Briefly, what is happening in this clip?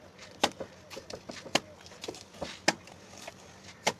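Masons' steel trowels clinking and scraping against metal mortar pans, and cement plaster being slapped onto a brick wall: irregular sharp clicks and knocks, several close together at times.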